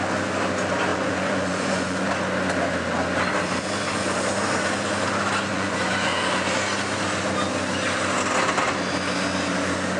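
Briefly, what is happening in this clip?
Long-reach demolition excavator's diesel engine and hydraulics running steadily under load while its boom-end crusher bites into a concrete floor slab, with crackling and crumbling of breaking concrete over a continuous hum.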